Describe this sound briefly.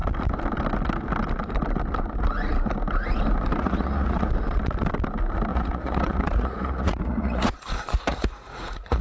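Team Magic E6 III BES electric RC monster truck driving: dense drivetrain and tyre noise mixed with wind on the microphone, with short rising motor whines now and then.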